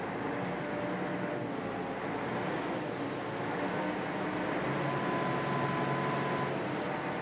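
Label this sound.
ferry engine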